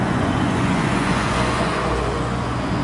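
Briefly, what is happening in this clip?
Scania fire engine's diesel engine running.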